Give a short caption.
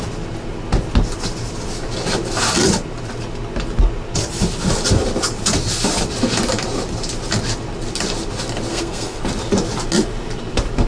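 Shrink-wrapped 2017 Topps Inception baseball hobby boxes being set down and stacked on a table: scattered knocks and thumps.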